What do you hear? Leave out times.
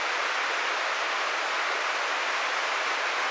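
Sandan Falls, a three-tiered waterfall, running: a loud, steady rush of falling water that does not change.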